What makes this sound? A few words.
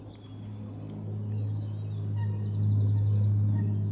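bird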